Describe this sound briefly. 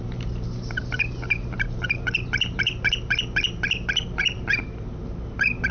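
Osprey calling.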